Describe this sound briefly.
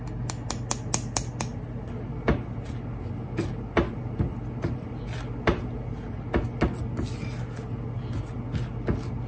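Spatula stirring dry rice-flour mix in a glass bowl.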